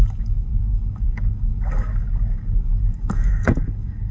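Water lapping and sloshing against a small outrigger fishing boat over a steady low rumble, with faint handling ticks. A single sharp knock comes near the end.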